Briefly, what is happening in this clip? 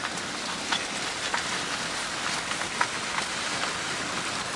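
Car driving on an unpaved mountain road: steady engine and road noise with scattered sharp ticks of stones and gravel under the tyres.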